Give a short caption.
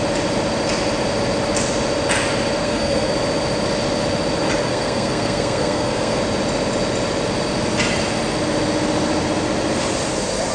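Steady industrial machinery running: a continuous hum with a few sharp clicks.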